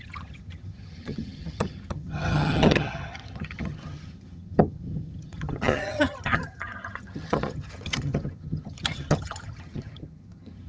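Irregular knocks, clicks and rattles of fishing gear and a lip gripper being handled against a plastic fishing kayak as a lingcod is brought alongside and aboard. A louder burst of rushing noise comes about two and a half seconds in.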